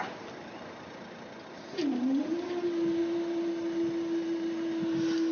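Level crossing barrier mechanism starting up about one and a half seconds in, dipping briefly in pitch, then running with a steady hum as the barrier booms lift.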